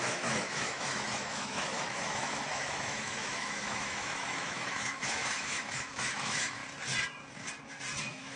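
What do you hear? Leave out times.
Tracked forestry mulcher running hard, its spinning toothed drum grinding a standing pine trunk into chips.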